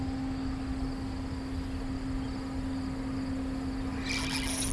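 Insects chirping steadily and faintly over a constant low hum. About four seconds in, a spinning fishing reel starts being cranked, a busy mechanical whirr.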